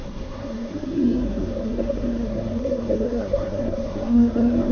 selva, calle de ses escoles, wind in the cellar
morning wind in the cellar of a house
soundmap international: social ambiences/ listen to the people in & outdoor topographic field recordings